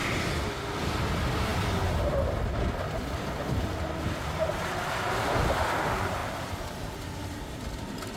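A 4x4 pickup truck driving past on a dirt course: engine rumble and tyre noise on the loose ground, swelling twice and loudest about five and a half seconds in.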